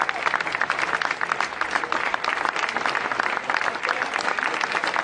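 Spectators applauding: a steady spatter of many hands clapping without a break.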